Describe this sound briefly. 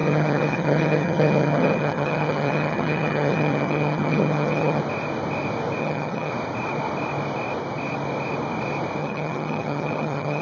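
Crickets chirping in a steady, even rhythm.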